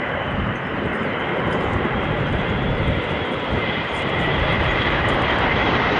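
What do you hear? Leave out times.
Airbus A400M's four turboprop engines with eight-bladed propellers, running on a landing approach.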